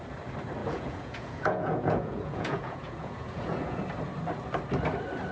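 PVC drain pipe and fittings knocking and clicking as the assembly is handled and pushed onto the sink outlets, several light knocks over a steady background noise.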